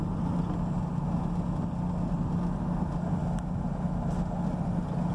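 Steady engine hum and tyre noise of a vehicle driving on a gravel road, heard from inside the cabin.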